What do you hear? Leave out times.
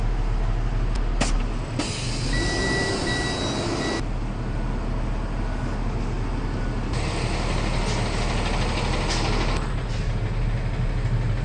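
Box truck engine and road noise during driving, a steady low drone.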